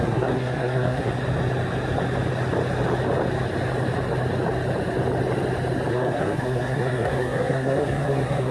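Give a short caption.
A boat engine drones steadily while under way, over water rushing and churning in a ship's wake.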